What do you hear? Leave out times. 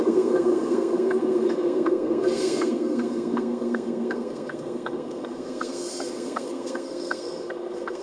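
Car cabin sound.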